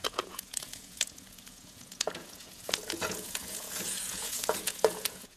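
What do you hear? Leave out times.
Tropical almonds (badamier nuts) toasting in a little oil in a hot pan: sizzling, with many sharp clicks of nuts knocking on the pan as they are stirred with a wooden spatula.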